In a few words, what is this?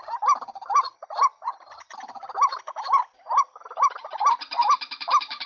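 waterhen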